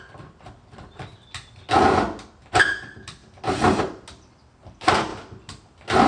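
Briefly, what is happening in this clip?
Cordless drill boring holes through the metal floor of a pickup truck bed. A short run comes first.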